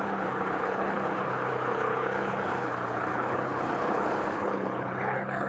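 Off-road vehicle engine running steadily at low speed while wading through deep muddy floodwater.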